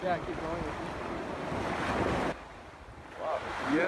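Small waves breaking and washing up a sandy beach. The surf sound drops off suddenly about two and a half seconds in, then builds again before a voice starts near the end.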